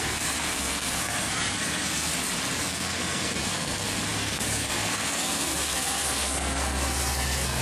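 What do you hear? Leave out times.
Steady rain with motor vehicles on a wet road.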